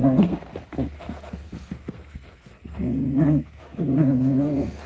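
Jack Russell terrier puppy growling in play during a tug-of-war with a sock: three wavering growls, one at the start, one about three seconds in and a longer one just after four seconds in, with soft scuffling between.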